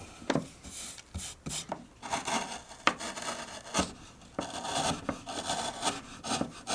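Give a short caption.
Hand wood-carving gouge cutting into basswood: short, irregular scraping strokes with a few sharp clicks scattered through.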